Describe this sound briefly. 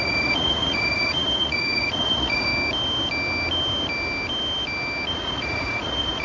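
DJI Mavic Pro remote controller sounding its warning alarm.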